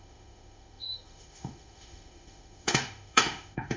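A wooden spatula knocking and scraping against a stainless steel saucepan holding heating milk, water and butter, several sharp knocks in the last second and a half as stirring begins. Before that it is quiet apart from a short high beep about a second in.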